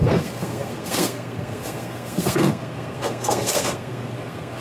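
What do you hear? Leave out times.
Scattered light taps and knocks as a cat paws at hard crab shells in a plastic-lined box.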